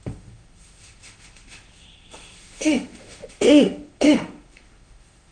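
A person coughing about three times in quick succession, starting about two and a half seconds in, the middle cough the loudest.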